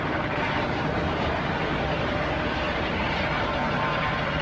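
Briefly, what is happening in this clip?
A steady engine drone with an even rushing noise, holding at one level throughout.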